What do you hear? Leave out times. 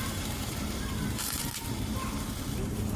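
Duck meat sizzling on a stainless charcoal tabletop grill.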